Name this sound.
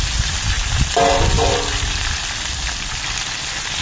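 frying meat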